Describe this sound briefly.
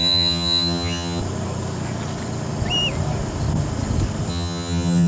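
Shepherd's whistle commands from a handler directing a working border collie on cattle. About six whistles: short sharp upward chirps alternate with longer notes that rise quickly and hold steady.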